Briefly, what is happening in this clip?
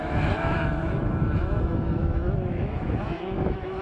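Several 65cc two-stroke motocross bikes revving hard through a dirt corner, their engines rising and falling in pitch over one another.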